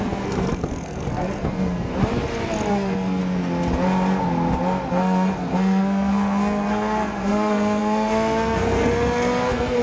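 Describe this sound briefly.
In-cabin sound of a race Mazda MX-5's four-cylinder engine under hard acceleration on track.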